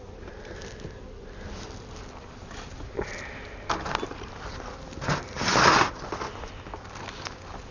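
Wooden beehive cover and feeder being handled and set down on a neighbouring hive: scattered light knocks and scrapes, with a louder rustling scrape about five and a half seconds in.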